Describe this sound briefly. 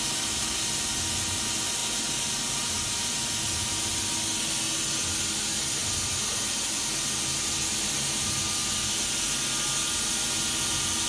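XYZ 710 vertical machining centre running: a steady hiss with several steady whining tones from its motors and drives.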